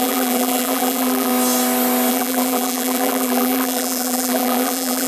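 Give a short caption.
A KMG belt grinder running at steady speed while a steel knife blank is ground to profile against the belt: a steady motor hum with grinding hiss over it.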